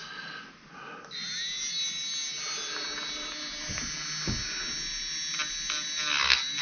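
Handheld mini rotary tool (engraver) spinning up about a second in with a quickly rising whine, then running at a steady high whine. Its small sanding bit is ground against the camera mount, with scraping ticks near the end.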